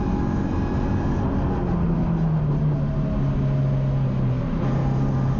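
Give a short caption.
BMW 318ti Cup race car's four-cylinder engine running hard under load.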